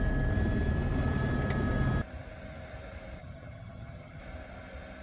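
Airbus single-engine helicopter's turbine and rotor running loud, heard inside the cabin, with a steady high whine over the rotor noise. About one and a half seconds in it cuts off abruptly to a much quieter, steady low rumble.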